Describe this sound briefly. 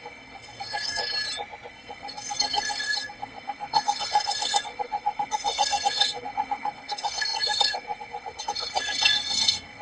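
Steel circular meat-slicer blade being sharpened by hand.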